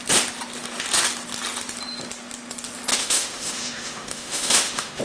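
Wrapping paper being torn and crinkled off a gift box, in several short rips.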